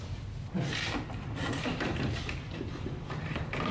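Rustling and light, irregular knocking as a plastic radiator fan and its mounting are handled and worked into place in the engine bay, with a sharper knock near the end.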